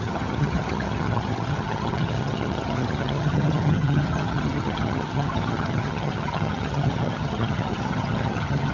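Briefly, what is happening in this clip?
River water running and trickling over a shallow edge in a steady wash.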